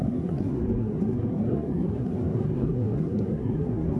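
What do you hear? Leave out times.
Steady low drone of an Airbus A320 in flight, heard inside the cabin: jet engine noise and airflow at an unchanging level.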